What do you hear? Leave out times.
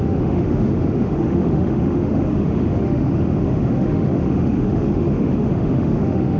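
Steady cabin noise of a Boeing 737-700 in flight: the CFM56-7B engines and the airflow past the fuselage, heard from inside the cabin at a window seat. The noise is even and deep, with no change in pitch or level.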